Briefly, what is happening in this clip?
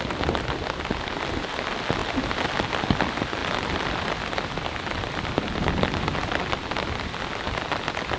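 Steady heavy rain falling and pattering on surfaces, full of close drop hits.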